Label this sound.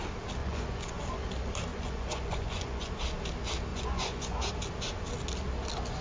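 scissors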